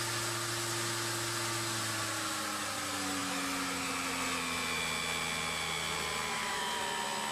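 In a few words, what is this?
brushless motor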